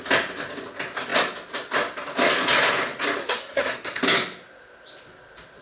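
Irregular clattering and rustling of things being handled, a busy run of knocks and scrapes that stops about four and a half seconds in.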